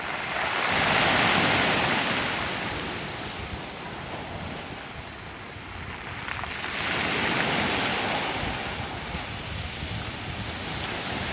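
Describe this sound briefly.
Sea waves breaking and washing up a pebble beach.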